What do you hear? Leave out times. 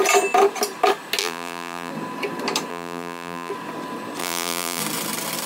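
Light metallic clinks and taps as angle-iron pieces are set in place on a steel table.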